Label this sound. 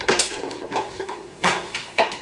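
food processor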